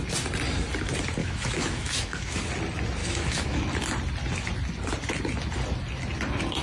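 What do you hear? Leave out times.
Several cats eating dry kibble: many small, irregular crunches and clicks of chewing.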